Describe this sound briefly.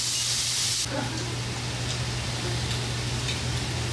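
Meat sizzling in a frying pan.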